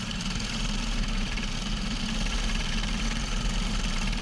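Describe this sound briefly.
Racing kart engine heard from a camera mounted on the kart, running hard under racing load.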